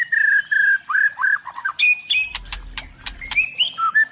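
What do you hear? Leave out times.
White-rumped shama (murai batu) singing a fast run of varied whistled notes and quick sweeps, mixed with dry crackling 'kretekan' rattle notes of a spotted juvenile (trotol) shama.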